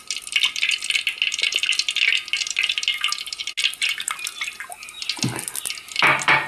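Cooking oil poured in a thin stream into a clay cooking pot: a fine, crackly trickle of many small ticks. Two dull knocks near the end.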